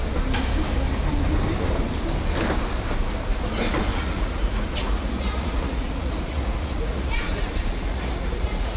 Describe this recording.
station ambience at platform, 3rd level below ground. (Sony PCM D50, OKM2)